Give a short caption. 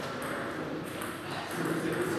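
Table tennis ball clicking off paddles and the table in quick rallies, with more ball clicks from other tables in the hall and voices in the background.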